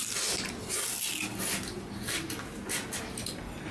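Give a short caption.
Sugarcane rind torn off with the teeth and the fibrous cane chewed: an irregular run of crunching, cracking and rasping tears.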